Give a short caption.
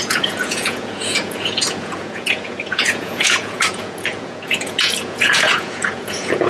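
Sauce-coated giant prawns being cracked and pulled apart by hand: irregular shell crackles and wet squishing.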